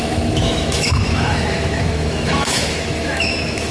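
Badminton rally: two sharp racket hits on the shuttlecock about a second and a half apart, the first and loudest with a dull thump, among short squeaks of court shoes on the floor.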